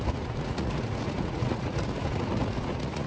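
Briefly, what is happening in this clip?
Heavy rain drumming on a car's roof and windscreen, heard from inside the car as a steady patter of many fine drop hits.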